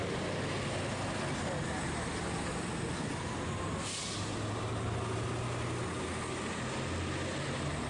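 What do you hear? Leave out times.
City bus engine running close by with a deep steady rumble, its pitch rising as it pulls away.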